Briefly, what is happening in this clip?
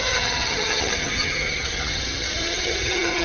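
OTL Storm electric go-kart's motor whining, its pitch rising and falling as the kart speeds up and slows through the corners, over a steady low rumble.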